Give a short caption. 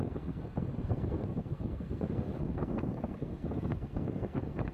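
Wind buffeting the microphone in a loud, steady, gusty rumble, over the wash of ocean surf breaking on the beach.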